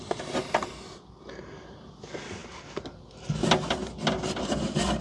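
Light handling sounds from a hand working inside a stripped car door: scattered small clicks, taps and rubs against the plastic door module and the metal inner panel, busier in the last couple of seconds.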